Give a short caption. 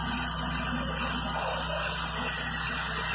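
Syringe assembly machine running.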